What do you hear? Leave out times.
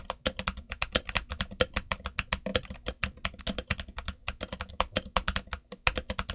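Steady fast typing on a Redragon K530 mechanical keyboard fitted with Gazzew U4Tx tactile switches, SA-profile ABS keycaps, switch pads, a Tempest mod and felt: a dense stream of keystrokes with a few brief pauses.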